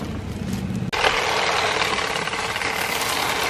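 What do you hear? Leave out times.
A plastic hand rake is lifted out of a bucket of rakes.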